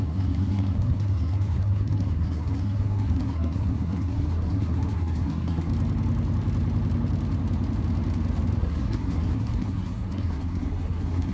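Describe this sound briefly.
Bristol K5G double-decker bus's Gardner five-cylinder diesel engine running steadily under way, heard loud from inside the lower saloon as a deep, even drone.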